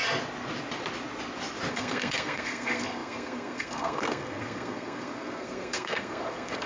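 A Lite Brite peg punching holes through black paper on the Lite Brite's plastic pegboard: irregular short clicks and taps, about one a second, with light handling noise between them.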